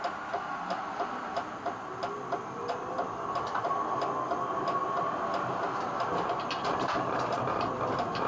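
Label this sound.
tram cab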